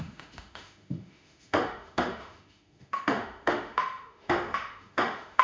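Table tennis ball played on a wooden dining table: a quick run of small bounces in the first second, then a rally of sharp clicks as the ball strikes paddle and tabletop in turn, about two to three a second, some with a short ring.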